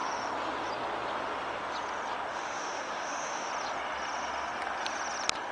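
A flock of birds calling from a bare birch tree: repeated high, thin trills, over steady background noise. A sharp bump near the end.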